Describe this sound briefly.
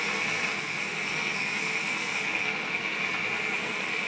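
Tyre-shop compressed-air equipment running: a steady machine hum with an even hiss of air.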